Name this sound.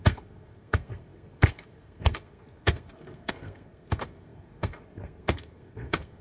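tool strikes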